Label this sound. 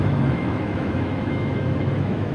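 motor vehicle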